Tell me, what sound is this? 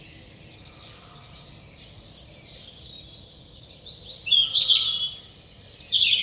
Soundscapes > Nature
Recorded from 05:37 BST, with sunrise being at 05:26 BST. Unbroken recording with nothing removed. This is a suburban residential area with an oak tree nearby. Sounds include: European Robin Common Wood Pigeon Eurasian Magpie Dog barking Recorded with Zoom F1 Essential and Earsight stereo pair mics.